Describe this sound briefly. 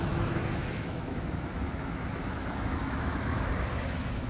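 Road traffic passing on a busy street, cars and motorcycles going by one after another.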